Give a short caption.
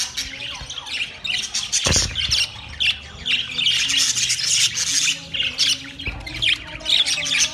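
Budgerigars chattering.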